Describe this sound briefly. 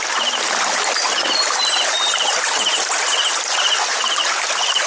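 Shallow stream running over rocks, a steady trickle.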